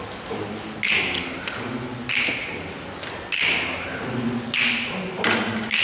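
Mixed a cappella vocal ensemble singing soft, low sustained notes, with finger snaps keeping a steady beat about every second and a quarter.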